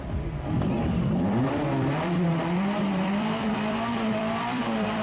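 A car engine with a loud modified exhaust revs up about a second in and is held at high revs, its pitch wavering slightly. It is being held at full noise to push up a decibel-meter reading.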